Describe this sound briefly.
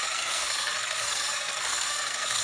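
Valve lapping compound grinding between a valve face and its seat in a cast-iron small-block Chevy Vortec head, as the valve is twisted back and forth by hand on a suction-cup lapping stick. It makes a metallic grinding rasp that wavers up and down with each twist.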